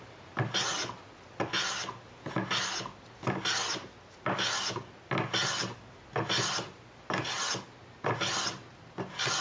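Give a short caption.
A Japanese adjustable-angle chamfer plane (jiyū-kaku mentori kanna) cutting along the corner of a wooden stick in repeated hand strokes.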